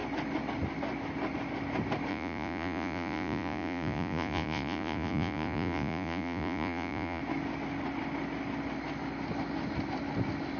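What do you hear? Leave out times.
Caterpillar backhoe loader's diesel engine running steadily under load, driving a hydraulic crusher bucket. Stone rattles and cracks continuously in the bucket's jaws as it is crushed into gravel.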